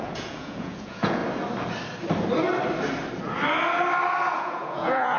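Two sharp thuds in a wrestling ring, about a second apart, followed by long drawn-out voices from the hall in the second half.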